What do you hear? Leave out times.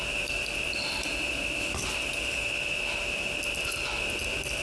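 Small clicks and taps from a metal portable M.2 SSD enclosure being fitted together by hand.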